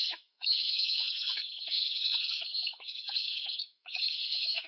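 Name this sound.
black stork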